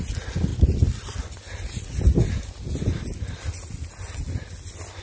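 Beef cows moving and feeding in hay and straw close by: irregular low rustling and shuffling.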